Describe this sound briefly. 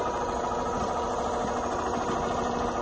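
Richpeace CNC pattern sewing machine stitching leather held in a clamp frame.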